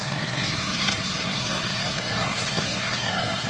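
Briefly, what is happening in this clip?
Small engine of a walk-behind rice transplanter running steadily under load as the machine works through a flooded paddy.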